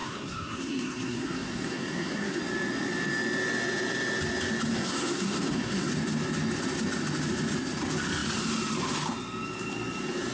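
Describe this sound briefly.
Uber Appliance UB-CJE 800-watt centrifugal juicer running steadily at a low speed setting, with a motor whine as it shreds apple and strawberry pieces pushed down the feed chute.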